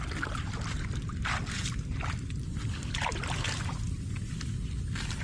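Water sloshing and splashing in irregular bursts as someone wades through shallow, muddy floodwater, over a steady low rumble.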